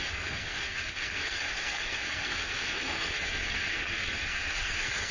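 Skis gliding steadily over packed snow: a continuous hiss, with wind rumbling on the helmet-camera microphone.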